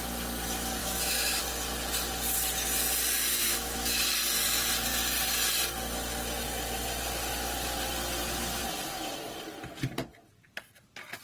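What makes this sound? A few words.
power sander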